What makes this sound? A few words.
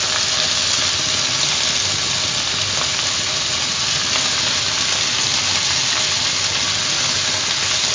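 frying food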